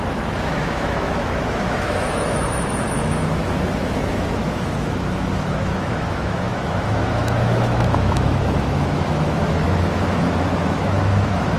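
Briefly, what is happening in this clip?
Steady road traffic noise.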